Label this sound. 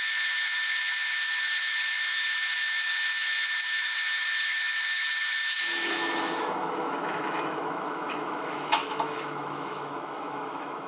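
wood lathe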